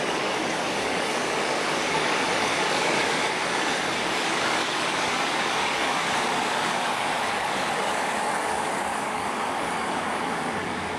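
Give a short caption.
A DB class 110 electric locomotive and its passenger coaches rolling slowly past at close range.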